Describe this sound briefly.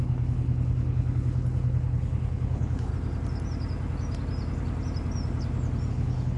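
Canal boat's inboard engine running steadily under way, a constant low hum.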